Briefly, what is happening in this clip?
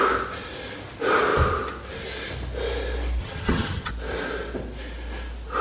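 A man breathing hard from exertion.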